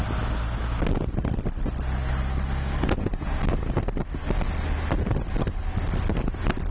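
Car engine and road noise heard from inside a moving car: a steady low hum with wind buffeting the microphone and frequent short crackles.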